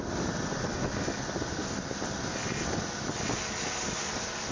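Eton Viper 50cc kids' quad engine running steadily as the quad comes along a dirt track, with wind noise on the microphone.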